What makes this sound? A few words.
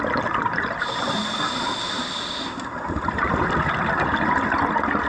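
scuba regulator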